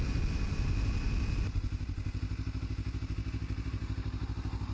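Kawasaki Ninja 300 parallel-twin engine, heard from the rider's helmet: at first running under loud wind and road rush, then about two seconds in the rush drops away suddenly and the engine settles to an even, pulsing idle as the bike comes to a stop.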